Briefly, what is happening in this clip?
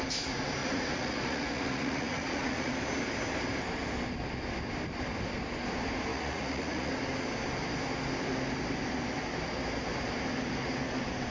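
Pulse-jet bag filter dust collector running, its induced-draft fan giving a loud, steady machine hum.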